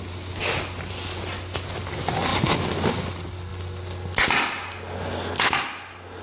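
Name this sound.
staple gun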